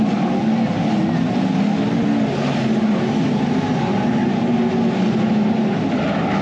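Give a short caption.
A field of non-wing sprint car engines running at racing speed on a dirt oval, heard from beside the track as one loud, continuous, steady engine sound that overloads the microphone.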